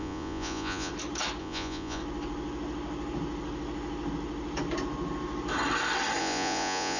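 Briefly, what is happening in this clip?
Serdi 100 cylinder-head machine running: the spindle motor hums steadily.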